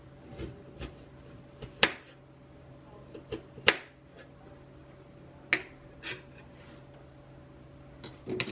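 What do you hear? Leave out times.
A paring knife cutting through a firm green fruit and knocking on a thin plastic cutting board: irregular sharp clicks and taps, a couple of them louder, over a faint steady hum.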